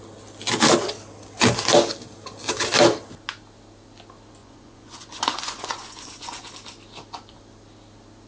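Kitchen knife slicing through a raw new onion onto a plastic cutting board: about four crisp cuts in the first three seconds. After that come softer rustling and small ticks as flour is spooned into a glass bowl.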